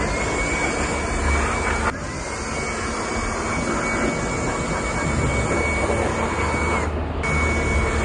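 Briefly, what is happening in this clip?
A power tool's motor running in repeated bursts, as used on the wheels during a tyre change.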